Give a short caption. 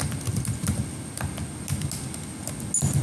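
Typing on a computer keyboard: a run of irregular key clicks.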